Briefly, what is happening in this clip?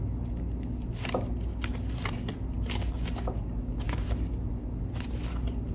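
2023-24 Panini NBA Hoops trading cards being flicked one at a time through a stack held in the hand: a light, irregular series of card-stock slides and snaps, over a faint steady low hum.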